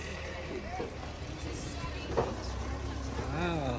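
Low, steady engine drone from the vehicle towing a hayride wagon, with people chatting on the wagon.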